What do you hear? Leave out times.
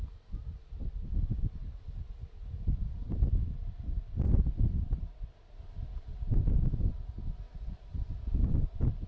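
Wind buffeting the microphone outdoors on open water, a rough low rumble.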